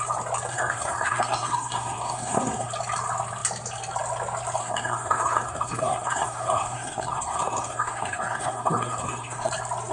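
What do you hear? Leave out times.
Rain falling on a wet concrete yard.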